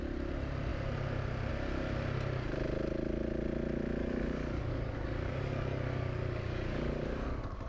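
KTM 690's single-cylinder engine running as the motorcycle rides along, its speed rising and falling several times, over a rush of wind noise.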